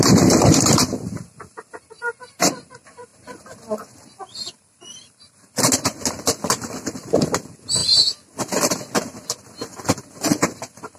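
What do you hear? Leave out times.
A flock of domestic pigeons beating their wings as they flutter down and jostle around feed.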